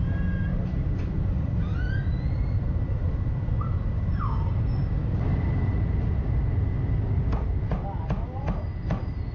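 Steady low rumble of street traffic with background voices; in the second half, a quick run of about eight sharp cleaver chops on a chopping board as meat is cut up.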